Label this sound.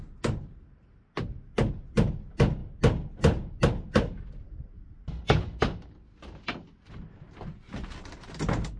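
knocking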